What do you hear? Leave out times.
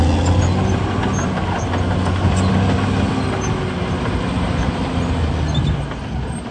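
Caterpillar D6R bulldozer's diesel engine working, its note repeatedly dipping and rising again as the load on the machine changes, with a few heavier low surges.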